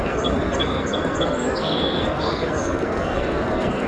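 Several birds chirping and whistling: short rising chirps and repeated high whistled notes, with a buzzy call about two seconds in. Underneath runs a steady rushing noise.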